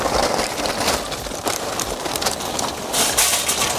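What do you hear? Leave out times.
Hardwood lump charcoal poured from a paper bag into a metal chimney starter: a continuous clatter and crunch of chunks tumbling against the metal and each other, filling the chimney.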